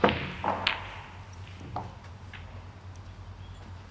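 Snooker shot: the tip of the cue strikes the cue ball with a sharp click, then three more clicks and knocks follow within the first second and a fainter one about two seconds in, as the balls hit each other and the cushions or pocket jaws.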